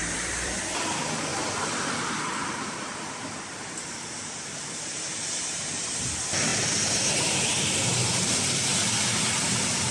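Steady rushing outdoor noise, which jumps louder and brighter about six seconds in.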